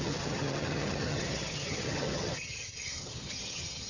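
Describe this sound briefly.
Double-stack intermodal freight train's well cars rolling past: a steady rumble and rattle of steel wheels on rail.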